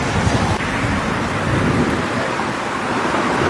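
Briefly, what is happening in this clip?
Road traffic noise: a steady wash of passing cars and motorbikes.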